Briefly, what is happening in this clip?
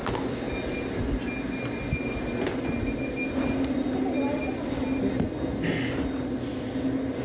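Steady mechanical hum of a supermarket bakery's equipment and ventilation.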